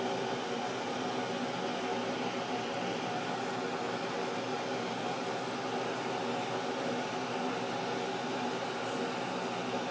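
Air-conditioner fan running steadily in the background: an even whir with a few constant hum tones, unchanging throughout.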